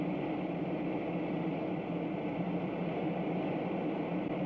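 Ring of gas burners burning steadily around a steam locomotive's steel driver tire, a continuous even rush of flame. The tire is being heated so that it expands enough to be shrink-fitted onto the wheel.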